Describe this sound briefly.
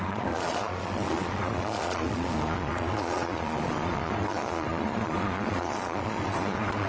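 Vertical automatic pouch packaging machines running.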